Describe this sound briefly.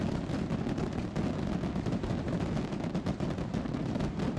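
Massed firework rockets (voladores) exploding in an unbroken barrage, countless bangs running together into one loud, continuous crackle over a deep rolling rumble.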